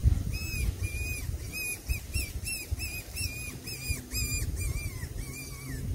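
Hand-held fox whistle blown in a quick run of short, bending squeaks, about three a second, starting about half a second in: a predator call imitating a rabbit in distress to draw in a fox. Wind rumbles on the microphone underneath.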